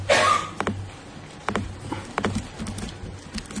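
Scattered light clicks and taps of a laptop keyboard and trackpad being operated, with a steady low hum underneath.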